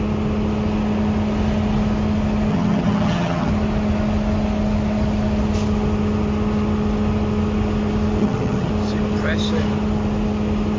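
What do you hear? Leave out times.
Semi-truck engine and road noise heard inside the cab while driving: a steady drone with a constant low hum.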